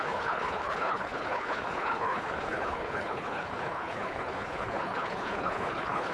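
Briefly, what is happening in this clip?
A flock of geese honking.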